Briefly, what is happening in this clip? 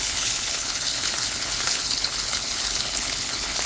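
Bite-size chicken breast pieces coated in curry powder and potato starch frying in oil in a nonstick pan. The sizzle is faint and patchy while pieces are added.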